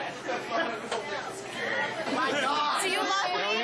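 Several people talking over one another in overlapping chatter, getting louder and busier about halfway through.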